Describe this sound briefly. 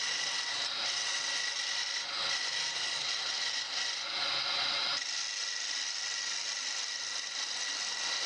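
Homemade belt-driven wood lathe running steadily while a chisel held on the tool rest cuts a spinning wooden spindle; the scraping of the cut swells and drops in long passes over a steady whine.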